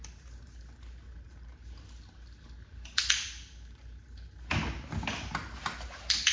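Rustling and scuffing handling noises close to the microphone from a person moving: one short sharp rustle about two and a half seconds in, then a run of scuffs and rustles through the last two seconds, one of them with a dull low thump.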